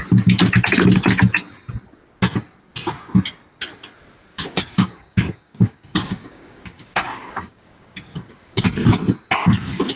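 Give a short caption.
Irregular clicks and knocks with a few short, muffled vocal sounds, heard over a video-call line.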